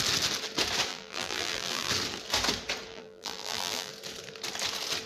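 Plastic packaging crinkling and rustling in irregular handfuls as a sandal is pulled out of a plastic courier bag and handled in its clear plastic wrap, louder at first, with brief pauses.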